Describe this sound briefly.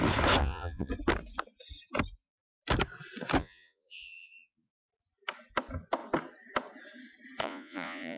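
Rustling, bumps and knocks of a laptop being carried and handled, heard through its built-in microphone, with hushed voices.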